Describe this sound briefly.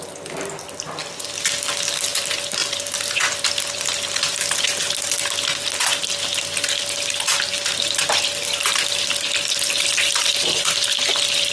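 Peeled hard-boiled eggs shallow-frying in oil in a nonstick pan.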